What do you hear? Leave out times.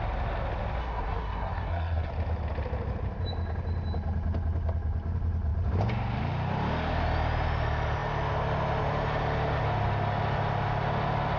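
Can-Am Renegade ATV's V-twin engine running steadily under way on a gravel road.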